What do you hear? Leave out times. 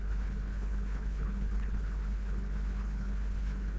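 A steady low hum at an even level, with a few faint light ticks over it.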